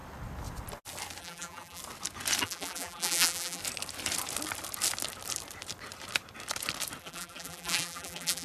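German shepherd digging in dry, stony dirt: its claws scrape and crunch the gravelly soil in an irregular run of strokes, starting about half a second in.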